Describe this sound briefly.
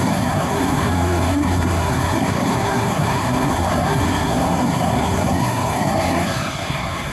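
Gas brazing torch flame burning with a steady rush while brazing the refrigerator compressor's copper process tube shut, sealing the refrigerant circuit.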